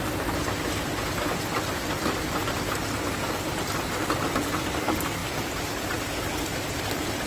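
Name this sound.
rain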